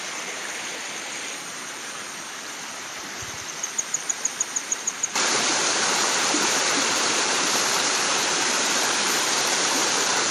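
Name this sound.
stream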